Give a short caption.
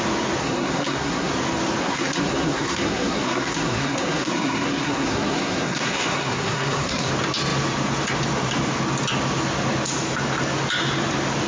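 A steady mechanical hum with irregular light clicks and taps of hand tools on metal parts.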